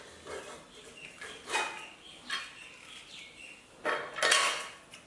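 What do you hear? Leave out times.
Stainless-steel pressure cooker lid being worked loose and lifted off the pot: a string of short metal scrapes and clanks.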